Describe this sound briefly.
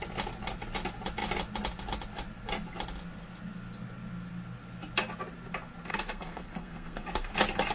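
Irregular small clicks, taps and rattles of hands and a screwdriver working on a monitor's metal chassis and mainboard bracket, with screws being handled and undone. A steady low hum runs underneath.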